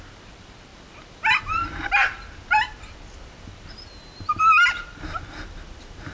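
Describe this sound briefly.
A small dog whining and yipping in short high calls that slide in pitch.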